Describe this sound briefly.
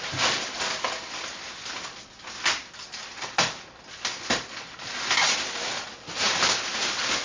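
Plastic wrapping bag crinkling and tearing as it is cut open and pulled down off a resin 3D printer.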